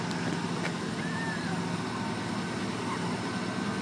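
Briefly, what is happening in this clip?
A car engine idling steadily, with faint muffled voices and a few small clicks.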